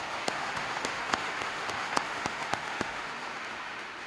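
An audience applauding: a dense patter of hand claps that thins out and fades toward the end.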